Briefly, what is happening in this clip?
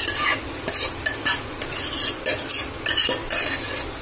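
Steel spoon scraping a thick curry out of a nonstick pan into a kadai of fried coconut: irregular clinks and scrapes of metal on the pans, with a faint sizzle underneath.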